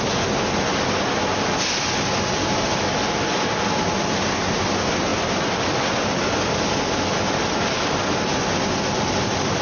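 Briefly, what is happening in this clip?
Magnesium wire reacting in molten iron inside an enclosed treatment ladle, a loud, steady rushing noise with a faint constant hum underneath.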